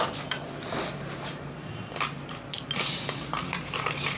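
Folded paper chits being shuffled between cupped hands: faint, irregular paper rustling and crinkling with a few small crisp clicks.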